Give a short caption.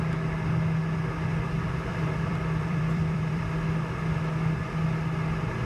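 Airbus A321 turbofan engines at taxi idle heard from inside the cabin: a steady drone with a strong low hum and several steady higher tones, level throughout as the airliner taxis.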